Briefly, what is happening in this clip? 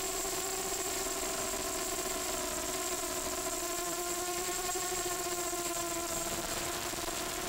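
FPV drone's motors and propellers whining steadily, the pitch drifting slightly up and down with the throttle, over a steady hiss and a thin high tone.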